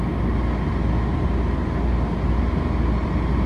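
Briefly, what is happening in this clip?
Steady low room hum with a faint thin tone in it. Faint strokes of a felt-tip marker on a whiteboard can be heard as numbers are written.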